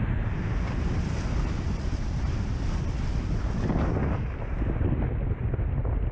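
Wind buffeting the microphone as a loud low rumble, over the rush and splash of water along the hulls of a Hobie 16 catamaran sailing fast. Spray surges louder about four seconds in.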